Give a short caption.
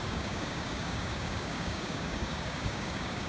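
Waterfall.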